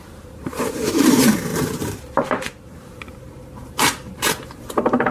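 Blue painter's tape being pulled off its roll and pressed around a small wooden box: a long peel about half a second in with a falling pitch, a few sharp taps, and a fast ripping rattle near the end as more tape is unrolled.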